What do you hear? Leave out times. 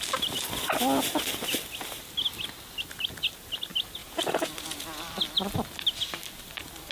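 Baby chicks peeping over and over.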